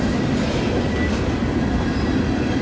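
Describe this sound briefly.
Freight cars of a manifest train rolling past at speed, a steady rumble with the wheels clacking over the rails.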